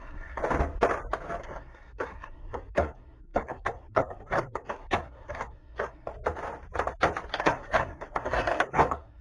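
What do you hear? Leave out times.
Sheet-metal case of a home-theater sound system unit being handled and taken apart with hand tools: irregular clanks, knocks and clicks of metal, with short stretches of scraping.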